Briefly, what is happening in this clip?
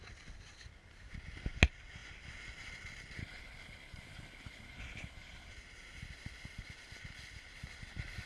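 Steady scraping hiss of a downhill ride on packed snow, heard close on a body-worn action camera with wind on the microphone.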